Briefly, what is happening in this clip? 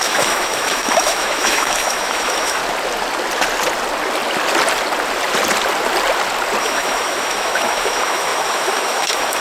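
Steady rush of a shallow river running over stones, with scattered small splashes and clicks.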